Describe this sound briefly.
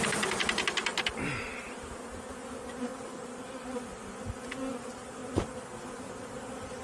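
Honeybees buzzing in the air around an opened hive, a steady, wavering hum.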